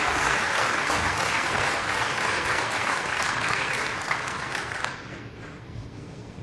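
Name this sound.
applause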